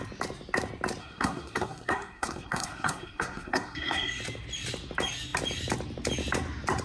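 Pestle pounding garlic in a kunda, a deep traditional mortar: steady, even strikes about three a second, with a brief pause a little past halfway.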